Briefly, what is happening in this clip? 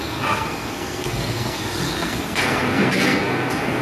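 Pieces deep-frying in hot oil in a small kadai on a gas burner, a steady sizzle as a slotted spoon turns them.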